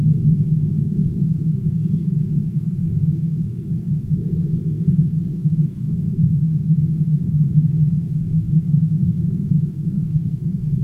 Klondike Park Lake Bridge Labadie Hum, Augusta, Missouri, USA - Labadie Hum
Hydrophone used as contact mic attached to metal bar of bridge that sits on frozen lake surface captures hum of Labadie Energy Center.